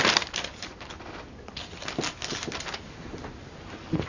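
Crinkling of a silver plastic mailer bag being handled and set aside, loudest in the first half-second, then a few fainter rustles.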